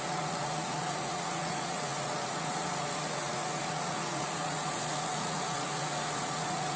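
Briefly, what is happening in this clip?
Blast furnace taphole drilling machine running as it bores into the taphole to open it for casting.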